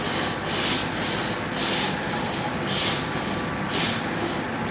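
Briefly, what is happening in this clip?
Bhastrika pranayama (bellows breath).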